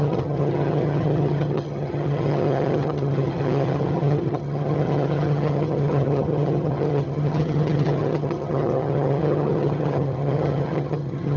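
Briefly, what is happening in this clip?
Heritage railway carriage rolling along the track, heard from its open rear balcony: a steady rumble of wheels on rail with occasional knocks.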